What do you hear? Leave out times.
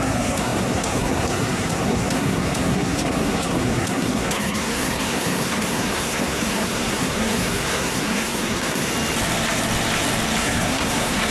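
Industrial paper-converting machinery running.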